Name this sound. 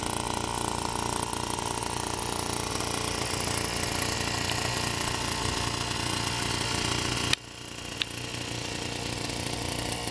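model boat engine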